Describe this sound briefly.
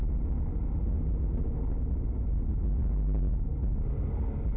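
Spec Miata's inline-four engine heard from inside the cockpit on track.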